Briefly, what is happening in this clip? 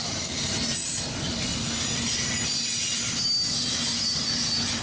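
Double-stack intermodal well cars rolling past, steel wheels squealing in several thin high tones over the rumble and clatter of the train.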